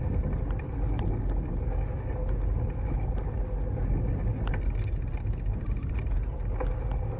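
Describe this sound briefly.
Mountain bike riding on a paved trail, heard through a handlebar-mounted camera: a steady low rumble of tyres on asphalt with scattered small clicks and rattles.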